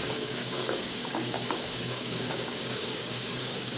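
Steady hiss with a low hum, and a few faint clicks in the first two seconds from a spoon stirring gram-flour batter in a steel bowl.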